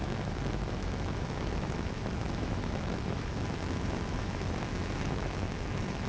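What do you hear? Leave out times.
Small multirotor drone's electric motors and propellers running steadily, heard from the camera on the drone itself: a loud buzzing whine whose pitch drifts slightly as it flies.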